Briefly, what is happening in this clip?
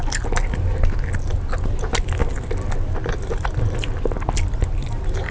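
Close-miked eating: biting and chewing meat off a chicken wing held in the hands, with many short sharp clicks and crunches throughout.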